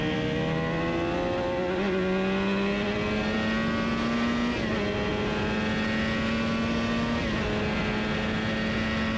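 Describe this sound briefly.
Engine of a 400 Supersport racing motorcycle at racing speed, heard onboard.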